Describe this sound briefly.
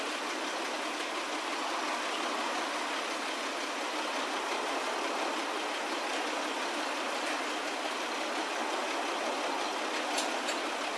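Heavy construction machinery engine, from the crane or the boom lift, running steadily with a slight swell and fall, with a few faint clicks.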